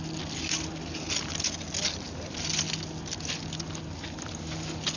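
Footsteps crunching irregularly on loose railway ballast stones, over a steady low hum.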